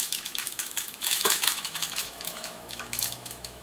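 Plastic instant-coffee sachet crinkling as it is squeezed and emptied over a mug: a quick run of crackles, loudest about one and a half seconds in, that dies away after about two seconds.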